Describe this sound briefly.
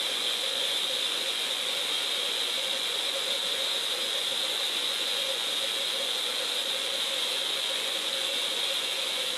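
Steady underwater hiss with a high, even hum, recorded by a GoPro lying underwater in its sealed housing.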